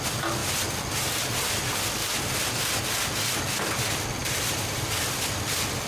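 Repeated scraping strokes against a wok in a commercial Chinese kitchen, about two to three a second, over a steady low hum.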